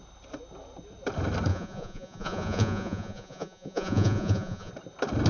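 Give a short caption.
Two-stroke snowmobile engine being started after a new carburettor needle and seat have gone in to cure flooding.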